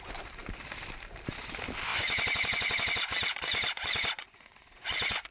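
Airsoft AK-74 rifle firing full-auto bursts: one long burst about one and a half seconds in, two shorter ones right after it, and a last short burst near the end, each a fast, even rattle of shots.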